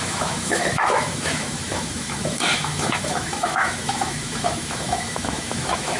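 Dog gnawing a hard chew treat: a series of short, irregular crunching clicks, faint overall, with the sharpest ones about half a second in and near the middle.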